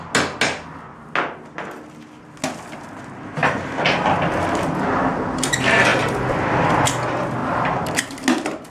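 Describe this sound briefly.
Willow rods rustling and scraping as they are woven through the stakes of a willow basket.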